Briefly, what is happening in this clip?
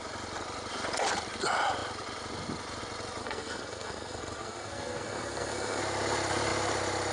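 Dual-sport motorcycle engine running while the bike rides slowly along a rough dirt two-track.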